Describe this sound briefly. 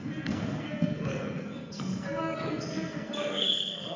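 Basketball bouncing on a hardwood gym floor during play, a run of sharp thuds throughout, echoing in the large hall, with players' voices calling out over it.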